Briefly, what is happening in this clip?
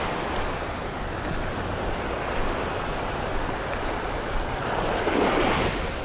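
Small waves breaking and washing up the sand at the water's edge.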